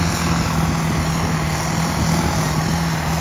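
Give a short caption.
Modified John Deere pulling tractor's engine running flat out under load while dragging a weight-transfer sled. The engine note holds steady.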